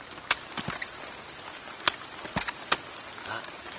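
A bolo knife cutting into an abaca stalk to lift the fibre strips (tuxying): a few sharp knocks and snaps, the loudest about half a second in, over a steady hiss.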